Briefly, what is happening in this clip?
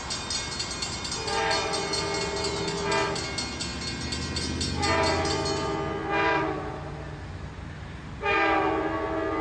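Amtrak P42DC diesel locomotive's air horn sounding a long series of chord blasts, some short and some long, growing louder as the train approaches.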